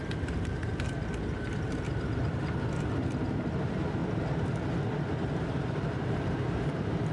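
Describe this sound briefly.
Cabin roar of a Boeing 777-300ER rolling out on the runway just after touchdown, spoilers raised.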